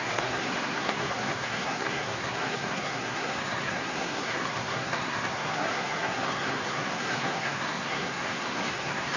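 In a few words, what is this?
rain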